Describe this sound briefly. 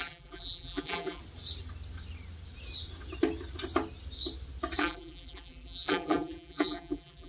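Irregular sharp clicks and taps of a jumper lead and hand tools being worked on the terminal strip of a generator's control cabinet, with birds chirping faintly in the background.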